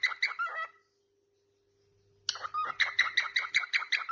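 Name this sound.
cockatiel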